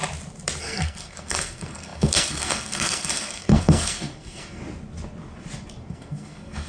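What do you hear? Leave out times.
Box cutter slitting the shrink wrap on a sealed Brooklyn Collection card box.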